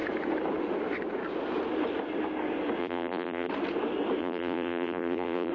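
Steady rumble of a passenger train running, heard from inside a sleeping-car compartment, with a few faint clicks from the wheels.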